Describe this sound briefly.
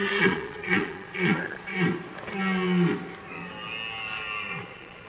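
Red deer stag roaring in the rut.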